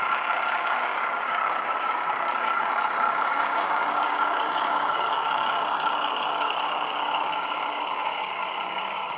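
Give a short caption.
Recorded Class 08 diesel shunter engine sound from a DCC sound decoder, playing steadily through the small speaker of a Bachmann model locomotive as it runs with a train of wagons.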